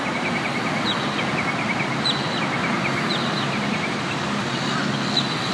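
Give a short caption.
Outdoor afternoon ambience: small birds chirping in quick short runs of notes over a steady background hiss and faint low hum.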